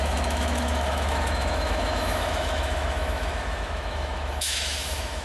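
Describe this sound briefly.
Class 67 diesel locomotive, with its EMD two-stroke V12 engine, hauling a test train past at close range: the deep engine rumble and the wheels on the rails build up, with a whine rising in pitch, peak as the locomotive passes.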